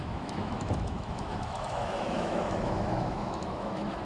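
Road traffic on the neighbouring highway bridge, a vehicle passing with a rush that swells to a peak about three seconds in and then fades, over a low steady rumble.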